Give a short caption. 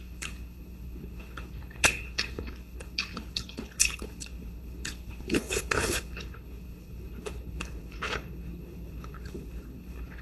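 Close-up eating sounds of star apple flesh taken from a spoon and chewed: a scatter of small wet mouth clicks.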